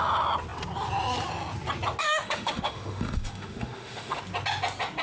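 Rooster clucking and calling, its clearest call about one and a half seconds in, with scattered light taps and clicks.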